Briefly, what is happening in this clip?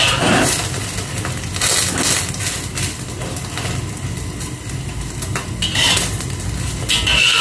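Metal spatula scraping and clinking against a wok as an egg omelette is turned and pushed around.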